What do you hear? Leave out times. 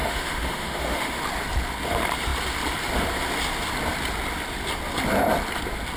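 Whitewater kayak paddling down a river rapid.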